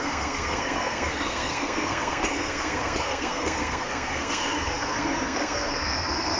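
Steady hum and hiss of workshop machinery, with a few sharp clicks about two and a half seconds in and a faint high whine in the second half.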